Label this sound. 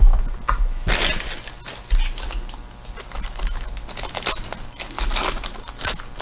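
card pack wrapper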